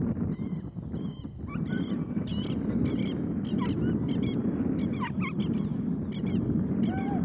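Many short, high, yelping animal calls, one after another, over a steady rumble of wind on the microphone.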